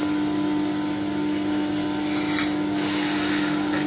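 A steady machine-like hum with a constant tone, joined by a faint short click or two.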